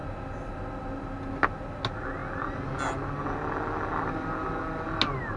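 A small cooling fan from an Eltek Flatpack 1500 W power supply is test-run while it is being balanced to cut its noise. It starts with a click and spins up with a rising whir, runs for about three seconds, then gives another click and winds down with a falling pitch.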